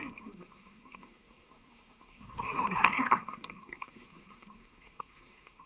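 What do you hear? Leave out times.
A cave diver breathing underwater.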